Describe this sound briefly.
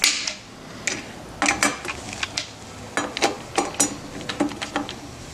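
Wheeler FAT Wrench torque driver set to 20 inch-pounds turning the hex screws of a rifle handguard end plate.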